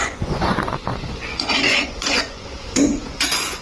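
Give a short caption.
A steel spoon scraping and clinking against a saucepan while stirring poha (flattened rice) cooking in water.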